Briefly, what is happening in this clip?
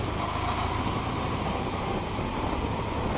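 Motorcycle engine running steadily at modest road speed, mixed with wind noise on the microphone.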